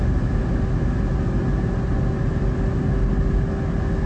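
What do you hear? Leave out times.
Steady road and engine noise inside a moving car's cabin: a constant low rumble with a faint steady hum.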